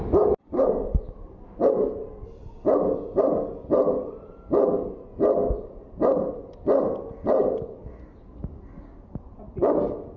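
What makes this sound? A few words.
dog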